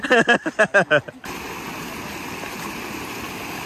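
A person's voice for about the first second and a half, then, after an abrupt change, the steady rush of a shallow rocky river running over stones.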